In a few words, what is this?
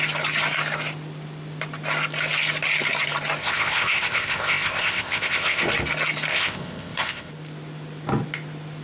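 stirring stick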